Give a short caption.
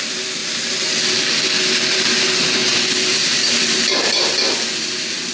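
Metal ladle stirring and clanking in a wok over a gas wok burner, with a steady hum underneath.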